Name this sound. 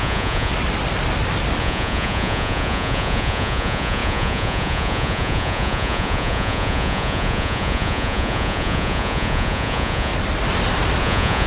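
rain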